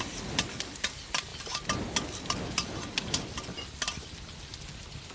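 Kitchen utensils clicking and clattering irregularly, several times a second, over a steady sizzling hiss of cooking.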